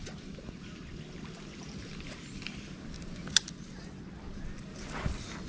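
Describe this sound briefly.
Baitcasting reel being handled while a lure is cast and retrieved.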